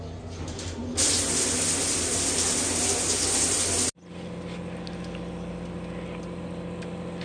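Shower head spraying water, a loud steady hiss that starts about half a second in and cuts off suddenly about three seconds later. A steady low mechanical hum runs underneath and carries on after.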